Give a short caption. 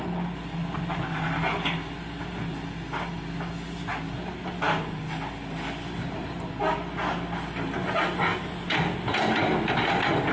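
Hydraulic excavator's diesel engine running steadily.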